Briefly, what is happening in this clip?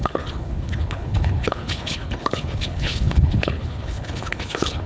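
Pickleball paddles striking the hollow plastic ball in a rally.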